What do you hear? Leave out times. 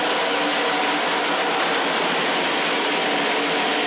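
Loud, steady roar of many racing engines running together with no break.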